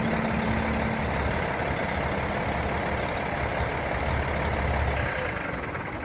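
2006 Peterbilt 379 semi tractor's diesel engine idling, a steady low rumble that fades over the last two seconds.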